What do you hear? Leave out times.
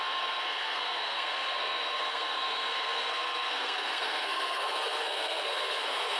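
HO scale model diesel locomotives running on track: a steady whirr of motors and wheels on the rails with a faint hum, growing gradually louder as the train comes closer.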